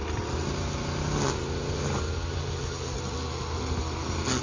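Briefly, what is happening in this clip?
Gas string trimmer's small engine running loudly as the line cuts grass, its revs rising and falling as the throttle is worked.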